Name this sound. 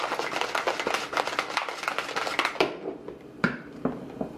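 shaker bottle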